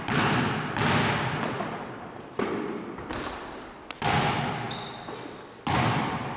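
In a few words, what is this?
basketball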